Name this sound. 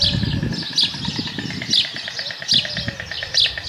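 bird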